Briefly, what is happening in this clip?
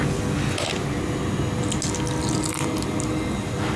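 Cake batter being stirred in a bowl: soft wet squishing with a few short scrapes and taps of the utensil against the bowl.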